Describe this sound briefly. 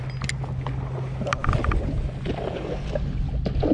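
Small fishing boat on the water: a steady low motor hum, with scattered sharp knocks and clicks of gear and tackle against the boat.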